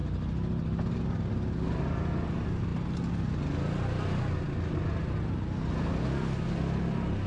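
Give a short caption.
ATV engine running at low trail speed, a steady low drone that wavers a little in pitch as the throttle is eased on and off.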